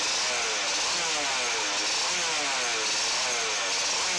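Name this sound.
scooter engine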